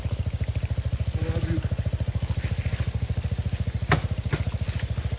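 A 200 cc motocross bike's engine idling steadily, an even, fast putter of about a dozen beats a second. A single sharp click comes a little past the middle.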